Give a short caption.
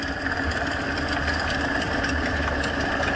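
Motorcycle engine running steadily at low speed during a slow ride, heard close to the microphone of a bike-mounted camera, with a deep rumble and some wind noise.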